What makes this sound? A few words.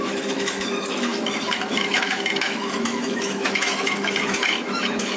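hand tool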